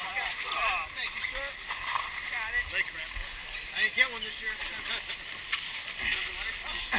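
Several voices calling and chattering at once in the background, no words clear, over a low rumble of wind and handling noise on a helmet-mounted camera. Near the end one loud sound slides quickly down in pitch.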